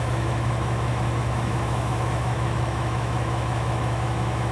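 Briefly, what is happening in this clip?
KiHa 120 diesel railcar's engine idling steadily while the car stands at the platform.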